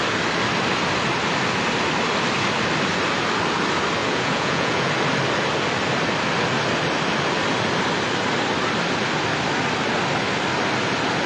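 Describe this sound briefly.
Floodwater from the Kushiyara river rushing through a breached embankment in a strong, fast current, churning white over the bank: a steady, unbroken rush of water.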